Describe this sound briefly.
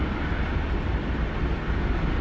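Heavy rain falling on a vehicle, heard from inside it as a steady hiss, over a steady low hum.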